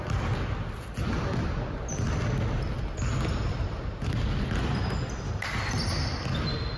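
Basketball bouncing on a hardwood gym floor during play, irregular thuds about once a second, with players' footfalls and a few short high sneaker squeaks in a large gym.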